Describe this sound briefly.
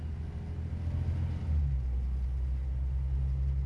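Volvo B9TL double-decker bus's straight-six diesel engine and road noise heard from inside the lower deck: a low drone that breaks off and picks up again several times, as at gear changes.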